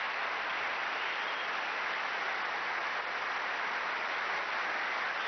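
Large tennis crowd applauding steadily, a dense even clapping.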